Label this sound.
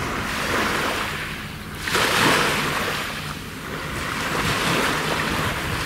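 waves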